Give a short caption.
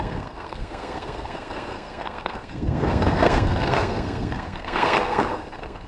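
Skis scraping and hissing over packed snow on a fast downhill run, mixed with wind rushing over the microphone.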